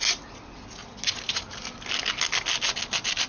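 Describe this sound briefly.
Several short hisses of an aerosol solvent cleaner sprayed onto steel nuts and bolts.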